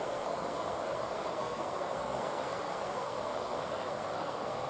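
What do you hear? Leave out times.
River water rushing over a low weir.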